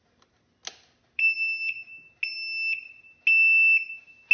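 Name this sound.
warning beeper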